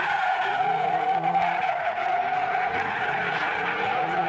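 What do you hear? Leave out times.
A car doing donuts with heavy wheelspin: its tyres squeal continuously.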